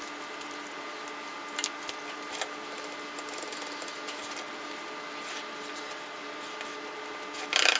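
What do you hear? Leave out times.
Plastic spreader scraping and smearing polyester finishing putty over a primed cast-iron Bridgeport mill ram: soft, irregular scrapes and squishes.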